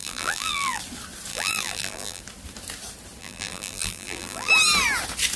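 Cats meowing: a few short, high meows that rise and fall in pitch, the loudest near the end with several calls overlapping. A sharp tap about four seconds in.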